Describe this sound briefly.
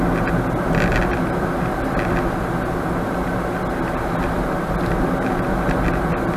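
Steady road and engine noise inside a moving car, picked up by a dash cam's microphone: a low rumble with a constant hum and a few faint clicks.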